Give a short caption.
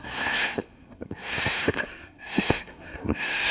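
Puffs of breath blown through a drinking straw to push and fan out wet alcohol ink on glass, thinning dense patches.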